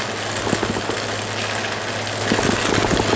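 Diced tofu, mushrooms and dried shrimp sizzling in hot oil in a wok, a steady fine crackle as bean paste and sweet bean sauce fry. A few soft knocks come about two and a half seconds in.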